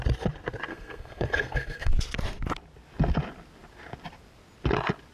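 Irregular knocks and rustling as a caught triggerfish is handled on a plastic kayak, with a few sharp, loud knocks spread through.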